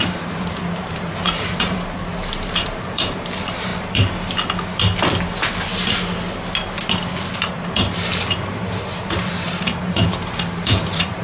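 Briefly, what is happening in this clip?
Wooden rolling pin rolling out pastry dough on baking paper, with irregular light knocks and clicks as the pin is pushed back and forth, over a low steady hum.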